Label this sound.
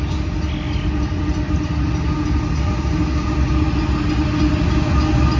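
train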